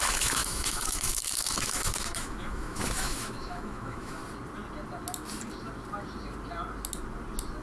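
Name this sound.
card pack wrapper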